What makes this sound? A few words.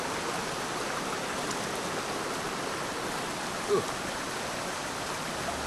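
river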